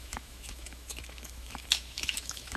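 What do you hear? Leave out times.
Eating sounds: a metal spoon lightly clicking and scraping in a clear plastic trifle cup, and chewing, as a series of short, irregular clicks.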